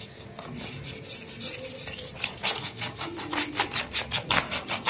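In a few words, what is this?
paintbrush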